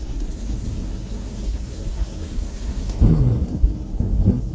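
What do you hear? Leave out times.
Thunderstorm: steady rain hissing throughout, with several rumbles of thunder.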